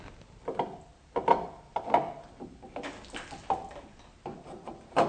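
A thermostat being worked loose from the water pump and pulled out from under the engine bay: irregular clunks, knocks and rubbing as the part scrapes past hoses and engine parts.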